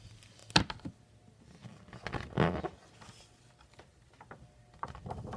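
Handling noises from a hardcover picture book being moved and its pages turned close to the microphone: a few sharp knocks near the start and about half a second in, then scraping rustles about two and a half seconds in and again near the end.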